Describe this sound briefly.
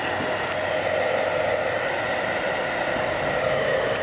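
Handheld heat gun blowing steadily, heating carbon fiber vinyl film to make it pliable so it sticks to the roof edge.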